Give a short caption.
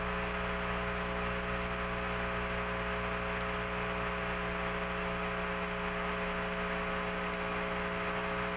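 Steady electrical hum with hiss, made of several constant tones that never change.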